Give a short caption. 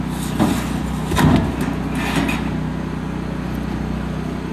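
A steady low motor hum runs throughout.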